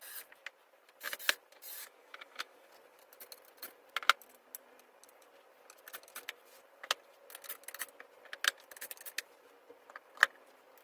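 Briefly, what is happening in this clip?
Flat-pack furniture assembly by hand: scattered clicks, taps and metallic clinks from screws, a screwdriver and metal drawer slides, with wooden panels knocking and rubbing.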